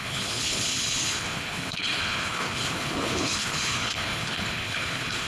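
Chalk drawn along a chalkboard in one long stroke, a soft scraping hiss lasting about a second, then a sharp tap of chalk on the board about one and a half seconds in and a few faint ticks.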